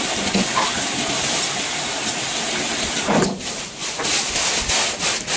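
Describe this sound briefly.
A child eating a cake pop.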